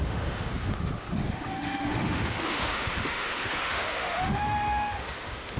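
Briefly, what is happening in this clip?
Strong wind gusting hard across the microphone, a rumbling buffet that swells and eases with each gust.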